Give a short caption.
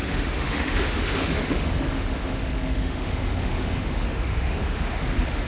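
Black Sea waves washing against a rocky breakwater, with wind rumbling on the microphone.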